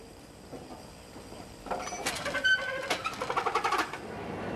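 Steam locomotive tender moving on a railroad turntable: a cluster of sharp metal clanks with ringing squeals for about two seconds in the middle, then a steady rumble.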